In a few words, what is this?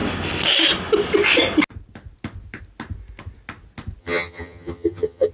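laughter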